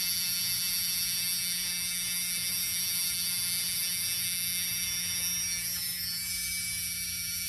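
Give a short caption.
Malfunctioning GlowShift aftermarket gauge giving off a steady electrical buzz with a high-pitched whine over it, with a few faint clicks from handling.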